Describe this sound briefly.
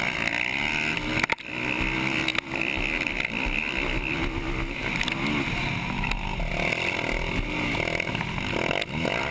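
Yamaha YFZ450R quad's single-cylinder four-stroke engine at racing speed, its pitch climbing and dropping again and again as the rider opens and shuts the throttle through the gears, heard from a helmet-mounted camera.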